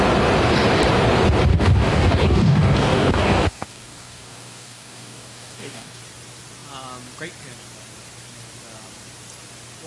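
Loud, rough hiss-like noise over the sound system that cuts off suddenly a little under three and a half seconds in. After it come faint, distant voices over a low steady hum.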